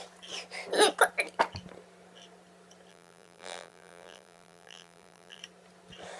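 A cluster of short, sharp body or mouth noises about half a second in, then a few soft breaths, over a steady low hum.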